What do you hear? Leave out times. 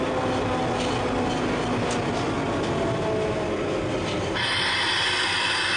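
EMD WDG4D diesel-electric locomotive heard from inside its cab, its 16-cylinder two-stroke engine running steadily under a whine that falls slowly in pitch as the train slows on dynamic braking.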